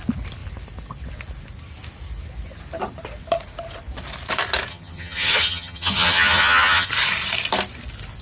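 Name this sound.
crushed ice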